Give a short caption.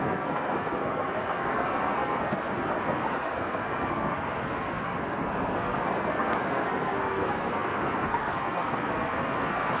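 Steady rush of heavy car traffic passing close by on a multi-lane highway, mixed with wind noise on the microphone of a moving bicycle.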